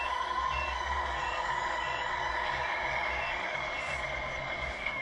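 Radio-controlled Scania R620 tractor unit reversing, its sound module playing a truck engine's low rhythmic running with a reversing beeper. About seven short high beeps come evenly, under a second apart, and stop about three and a half seconds in, over a steady whine from the drive.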